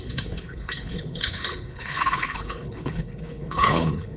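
Ice cubes clattering in a cup tipped up to the mouth, then ice crunched between the teeth in a run of short, irregular crunches. A brief throat sound about four seconds in.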